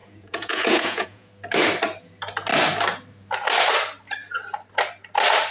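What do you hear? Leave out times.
Children's plastic pop-up toys worked by hand.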